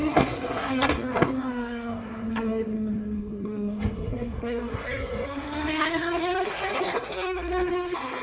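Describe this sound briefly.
A formula-style single-seater racing car's engine at full racing revs.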